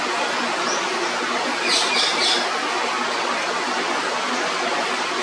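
Steady hiss of falling rain. About two seconds in, a bird gives a quick run of three or four high notes.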